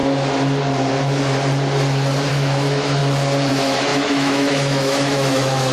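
Modified farm pulling tractor's engine held at full throttle under load as it drags a weight-transfer pulling sled; a steady, loud drone with only slight dips in pitch.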